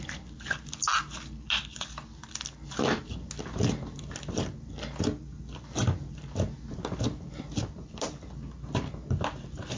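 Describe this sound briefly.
Glossy slime squeezed and kneaded by hand, giving a run of irregular wet squelches and sharp clicking pops.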